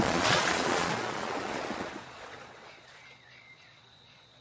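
A capybara dashing through shallow water in flight, throwing up spray: a loud rush of splashing that fades out after about two seconds.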